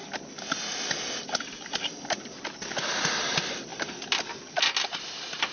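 A wild pig moving inside a wire-panel cage trap: irregular clicks and rattles of the wire mesh, with two longer stretches of hissing noise.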